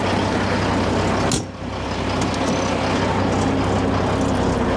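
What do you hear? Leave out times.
Heavy diesel truck engine running steadily.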